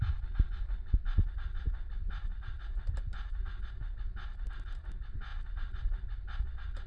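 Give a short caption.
HO-scale model of the Union Pacific 4-12-2 steam locomotive running in place on a roller stand, giving a fast, even chuffing over a low mechanical rumble with a few knocks.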